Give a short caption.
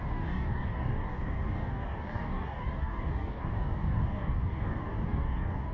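Motor scooter riding along a road, heard from a helmet-mounted camera: a steady rush of wind on the microphone over the scooter's engine running at a steady speed.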